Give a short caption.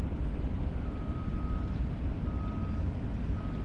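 Low, steady rumble of jet aircraft engines.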